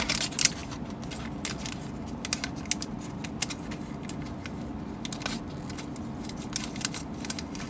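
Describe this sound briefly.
Clear plastic bag of small plastic figure parts being opened and handled: light crinkling with scattered small clicks of the pieces, over a faint steady hum.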